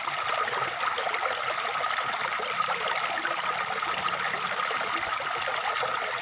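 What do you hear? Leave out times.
Shallow stream running over rocks, a steady babbling rush of water.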